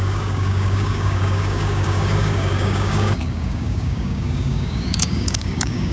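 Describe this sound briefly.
Vehicle engine running steadily.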